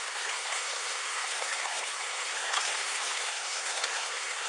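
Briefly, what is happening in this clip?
Floodwater rushing steadily past, heard through a police body camera's microphone.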